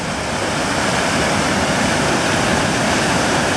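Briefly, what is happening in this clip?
Rain-swollen desert creek rushing over rock ledges and through rapids: a steady, loud rush of water.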